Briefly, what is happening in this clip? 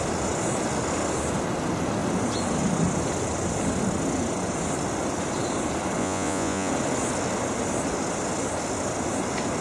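Steady outdoor background noise like a distant traffic hum, with a faint, regular, high-pitched insect chirping over it.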